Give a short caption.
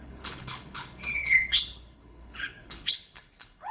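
White-rumped shama (murai batu) singing: a string of varied whistled phrases that glide up and down, mixed with rapid sharp clicking notes.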